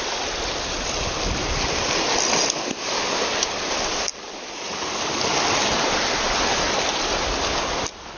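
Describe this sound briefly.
Small waves washing over a lava-rock shore, a rushing noise that swells and fades, with wind rumbling on the microphone.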